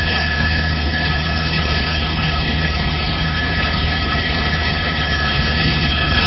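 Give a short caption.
Steady electrical hum with a faint hiss and a few thin, unchanging higher tones, with no change through the stretch.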